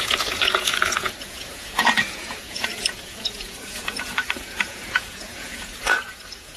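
Hot water poured from a stainless thermos into a paper-filter pour-over coffee dripper, a soft stream that stops after about a second and a half. Then a quick double click, faint scattered ticks of coffee dripping through, and one sharp click near the end, the loudest sound.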